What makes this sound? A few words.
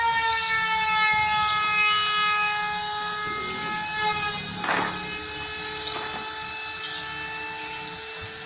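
tone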